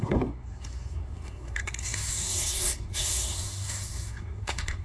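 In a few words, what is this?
spray can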